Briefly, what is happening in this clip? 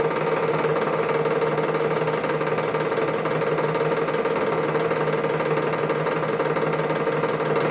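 Hydraulic press pump running with a steady hum, growing slowly louder as the press bears down on a metal bar under rising load.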